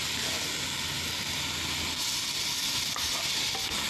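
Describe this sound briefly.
Partridge and potato stew sizzling in a cast iron pot over hot coals.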